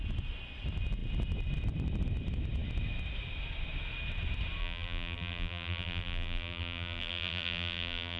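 Street noise as a Luas light-rail tram approaches slowly along street track, with heavy wind rumble on the microphone. A higher hiss grows louder near the end.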